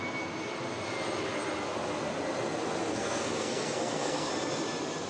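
Aircraft flying overhead: steady engine noise that grows louder toward the middle and then fades, with a faint high whine slowly falling in pitch.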